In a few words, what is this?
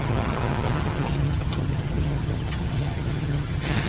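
ocean waves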